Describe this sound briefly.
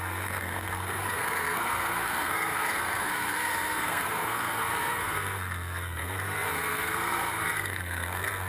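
Sprint car's V8 engine running hard, heard from a camera mounted on the car.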